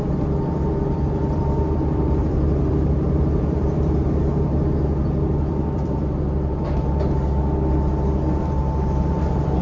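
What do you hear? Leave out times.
Cabin sound of a New Flyer D40LFR transit bus under way: its Cummins ISL diesel engine and Allison B400R transmission running steadily.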